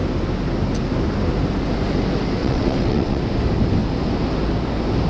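A steady, even rushing noise with no rhythm or pitch.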